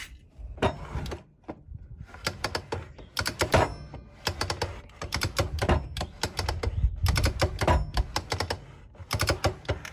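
Rapid, irregular clicking and clattering from a mitre saw's pivoting table and arm being worked back and forth to spread freshly sprayed dry lubricant into the pivot.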